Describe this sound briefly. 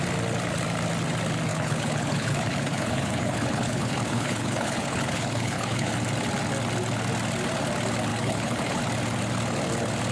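Rolls-Royce Merlin liquid-cooled V12 aero engine running at a steady idle on a trailer-mounted test stand, its propeller turning.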